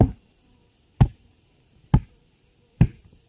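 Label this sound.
plank thud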